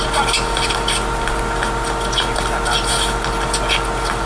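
Low room tone: a steady electrical hum with scattered faint clicks and ticks.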